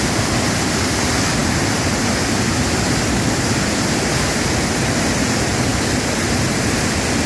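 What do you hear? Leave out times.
Rain-swollen waterfall: a torrent of muddy floodwater crashing and churning in a steady, unbroken rush.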